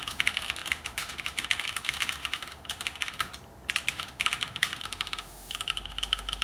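Typing on a G.Skill KM360 tenkeyless mechanical keyboard with Cherry MX Red linear switches and ABS keycaps: a rapid, dense patter of key clacks, broken by a few brief pauses.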